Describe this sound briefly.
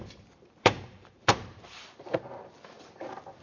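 Car door trim panel being pressed onto the door.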